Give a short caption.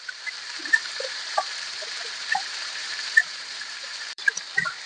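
Chicken drumsticks frying in oil in a pan.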